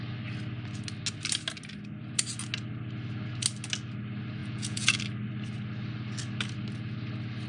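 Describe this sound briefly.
Sharp, irregular clicks and crackles as foam-board 3D puzzle pieces are pressed out of their sheets and their tabs pushed together. A steady low hum runs underneath.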